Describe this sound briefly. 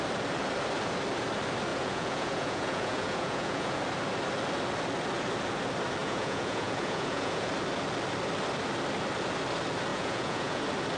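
Aerospatiale helicopter in cruise flight, heard from inside the cabin: the turbine and rotor run with a loud, steady, even rushing noise that does not change.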